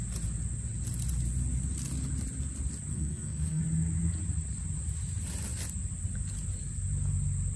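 Steady high-pitched drone of insects, with a low hum underneath and a few brief crackles.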